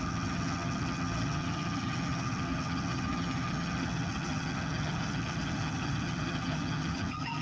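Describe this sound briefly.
Fiat 640 tractor's four-cylinder diesel engine running steadily at working speed, a loud even drone.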